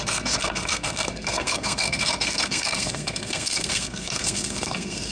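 Scissors cutting a paper strip, with irregular snips and the paper rubbing and rustling as it is handled.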